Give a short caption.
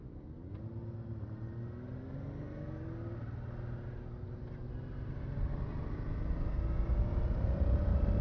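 Honda Deauville V-twin motorcycle riding along, heard from the rider's helmet with wind rumble on the microphone.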